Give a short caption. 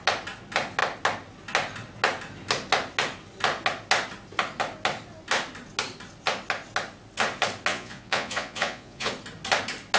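Rhythmic percussion played on school desks and classroom objects.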